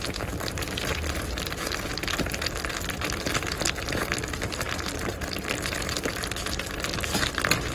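Caramel sugar syrup boiling in a saucepan, a faint, steady bubbling and crackling of the foaming mixture as it heats toward the hard-ball stage.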